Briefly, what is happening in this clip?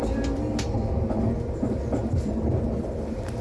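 Passenger train running, heard from inside the carriage: a steady low rumble with a faint hum above it and occasional light clicks and knocks.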